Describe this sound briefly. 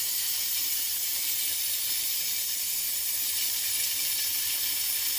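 Automatic fiber laser welding machine seam-welding stainless steel sheet.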